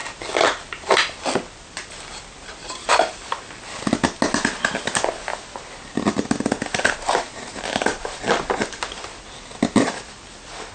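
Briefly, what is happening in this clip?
Carving knife slicing shavings from a green maple spoon handle.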